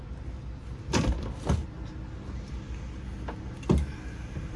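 A few short knocks and clicks from handling the plastic-and-metal port light window, its hinged clear lens being lifted against the frame, over a steady low hum.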